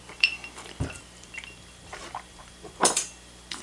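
A few light clinks of ice cubes against a rocks glass as a cocktail is sipped and handled, with a soft thump about a second in as the glass is set down on a rubber bar mat, and a brighter clink near the end.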